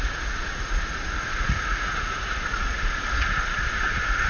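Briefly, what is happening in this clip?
Elephants wading through a muddy river, water sloshing with irregular low rumbles and soft thumps, over a steady high-pitched drone.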